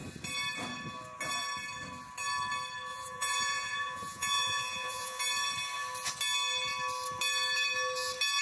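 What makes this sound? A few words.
locomotive bell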